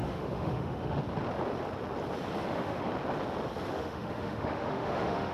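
Wind buffeting the microphone, over the steady rush and splash of water along the bow of a small sailing yacht under way through chop.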